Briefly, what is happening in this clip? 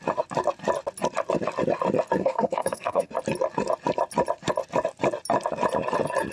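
Wooden pestle pounding tomatoes into chilli paste in a stone mortar: quick, steady, repeated thuds as the tomato chutney is mashed to a pulp.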